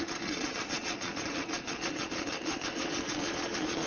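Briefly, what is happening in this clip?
Vitamix blender motor running on low speed with its lid on, blending the liquid vinaigrette ingredients. It is a steady whir that grows gradually louder.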